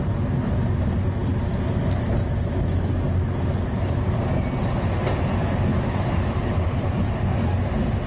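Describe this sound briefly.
Steady low rumble of a passenger rail coach running at speed, heard from inside the car: wheels on rail and running noise of an Amtrak Amfleet I coach.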